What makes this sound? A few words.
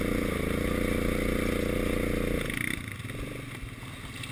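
quad bike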